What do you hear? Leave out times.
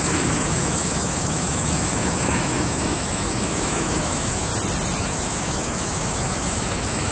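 Crickets chirping in the grass.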